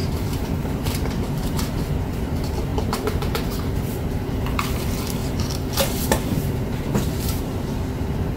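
Steady low room hum, with a scattered handful of faint light clicks and ticks.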